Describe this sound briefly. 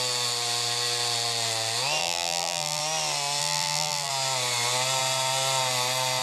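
Gas chainsaw running hard through wood, its engine pitch falling and climbing again between cuts several times.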